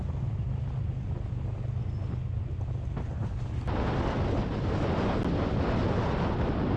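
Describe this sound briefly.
Wind buffeting a GoPro's microphone on a moving motorbike, a steady rush with the bike's running and road noise underneath.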